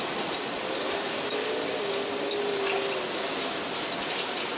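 A few faint, sharp metal clicks from an Allen key and a steel sprocket as the sprocket is seated on a keyed jackshaft and its set screw is tightened, over a steady hiss.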